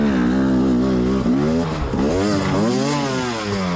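Two-stroke single-cylinder engine of a 2019 KTM 250 EXC TPI enduro bike revving up and down in repeated quick surges of throttle, settling to a steadier, lower note near the end.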